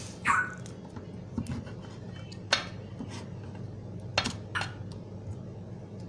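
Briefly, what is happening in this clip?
Knife clinking and scraping against a metal baking tin as set peanut-jaggery chikki is cut and the pieces separated.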